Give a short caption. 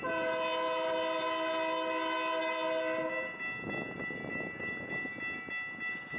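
Diesel freight locomotive horn sounding the grade-crossing signal: two long blasts, one short.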